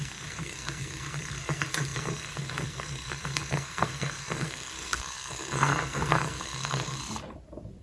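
Zulay MilkBoss battery-powered handheld milk frother whirring with a low buzz as its whisk spins in milk, frothing it with a swishing hiss. It cuts off suddenly near the end.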